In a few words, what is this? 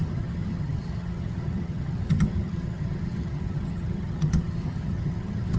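computer mouse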